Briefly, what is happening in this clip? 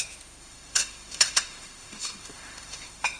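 Dishes and cutlery clinking as they are handled on a table: a string of irregular light knocks and chinks, some with a short ring.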